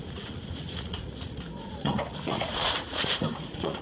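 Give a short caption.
Handling noise from a phone held against hand or clothing.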